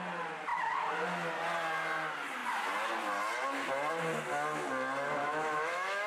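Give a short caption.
Opel Astra GSi rally car's four-cylinder engine revving hard.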